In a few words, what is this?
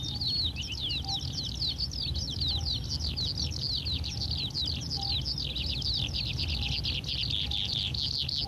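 nestling birds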